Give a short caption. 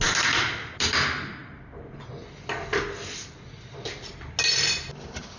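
Plastic tile-leveling clips clicking and knocking as they are handled and slipped under the edges of large porcelain floor tiles.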